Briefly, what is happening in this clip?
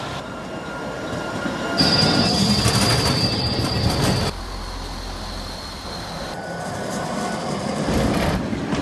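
Trams running on street track: the rumble of steel wheels on rail with a high wheel squeal and clicks over rail joints, in several short stretches that change abruptly.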